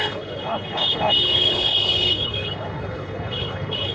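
Crowded street market: voices shouting over traffic noise, with a high-pitched vehicle horn sounding in several toots, the longest held about a second near the middle.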